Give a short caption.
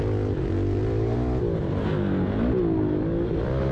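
Pit bike engine heard from on board while riding a dirt jump line, revving up and down with the throttle.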